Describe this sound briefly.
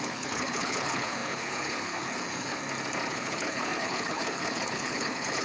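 Swift Washer prototype's motor-driven rollers and belt running dry, without water: a steady mechanical whir with light clicks scattered through it.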